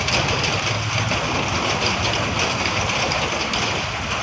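Steady rain pattering, with scattered small ticks that fit stones falling mixed with the rain during volcanic ashfall.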